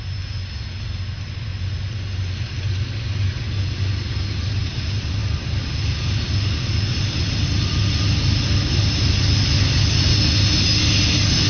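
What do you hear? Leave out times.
A CSX diesel freight locomotive approaches, its engine rumble growing steadily louder.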